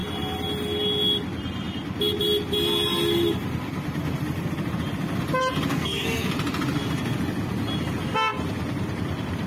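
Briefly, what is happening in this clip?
Vehicle horn honking over a steady rumble of road traffic.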